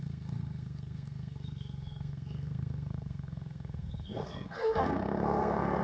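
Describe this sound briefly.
African lions growling while mating.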